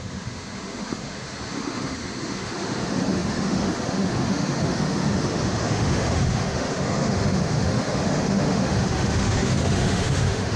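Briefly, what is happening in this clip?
Rushing, muddy rainwater: a runoff torrent and a small waterfall spilling over a rock ledge make a steady rushing noise.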